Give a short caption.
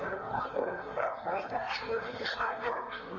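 Several dogs barking and yelping over one another, a dense run of short overlapping calls.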